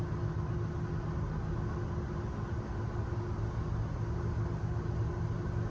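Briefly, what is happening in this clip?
Steady low rumble of a running vehicle engine.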